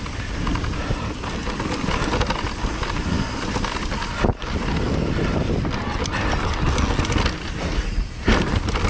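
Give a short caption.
A Trek Rail 7 electric mountain bike riding fast down a dirt trail: tyre rumble over dirt, roots and rocks, and the bike's frame and drivetrain rattling, with wind buffeting the microphone in uneven surges.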